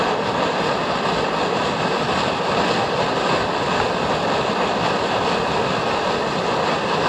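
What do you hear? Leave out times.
Steady rushing of wind and surf on an open seashore.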